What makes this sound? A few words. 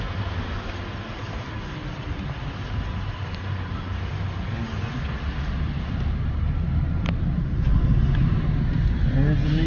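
wind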